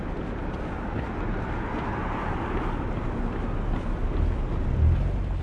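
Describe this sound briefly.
Road traffic passing close by: a steady rush of tyres and engines with a low rumble.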